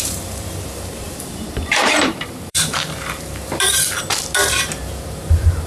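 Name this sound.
spatula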